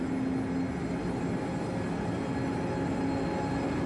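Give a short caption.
SRT high-speed train (KTX-Sancheon-type power car) humming steadily at a standstill.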